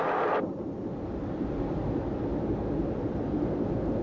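British Rail Class 46 diesel locomotive running at about 100 mph: a loud rushing noise cuts off about half a second in, then a steady low rumble.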